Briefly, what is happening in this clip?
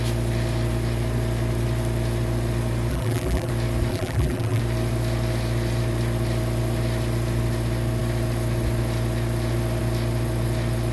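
A steady machine hum with several constant tones, unchanging throughout.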